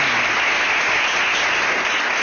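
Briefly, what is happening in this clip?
Audience applauding: a steady, loud round of clapping.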